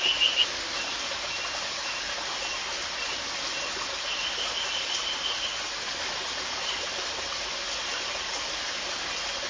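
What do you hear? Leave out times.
Steady rush of a stream.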